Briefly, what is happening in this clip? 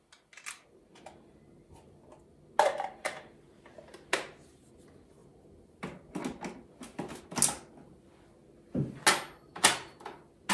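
Irregular plastic clicks and knocks from a small dark plastic kitchen-appliance part being handled and set down on a stone countertop.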